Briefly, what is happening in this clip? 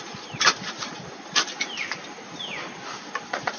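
Steady high insect trill.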